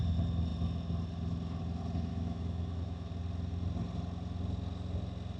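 Honda NC750X motorcycle's parallel-twin engine running steadily while riding, louder from the first moment and holding a nearly even pitch.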